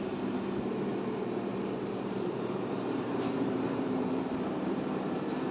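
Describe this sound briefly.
Steady electric fan hum of running kitchen equipment, with a few short faint clicks.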